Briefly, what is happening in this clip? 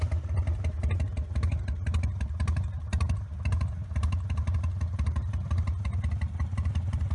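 Carbureted 1998 Harley-Davidson Fat Boy's Evolution V-twin.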